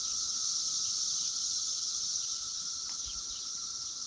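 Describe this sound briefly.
Steady high-pitched chorus of 17-year periodical cicadas.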